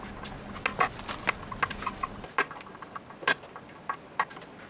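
Irregular sharp clicks and taps of a Phillips screwdriver working a screw that holds a stand mixer's motor down to its metal housing, a few of them louder.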